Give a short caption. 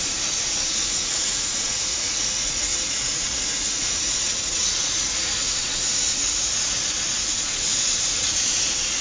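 Everlast Power Plasma 50S plasma torch on a CNC table cutting 22-gauge sheet steel: a steady high hiss of the cutting arc.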